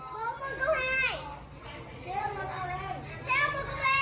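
Voices of several people talking in short, high-pitched phrases, children's voices among them, over a low steady hum.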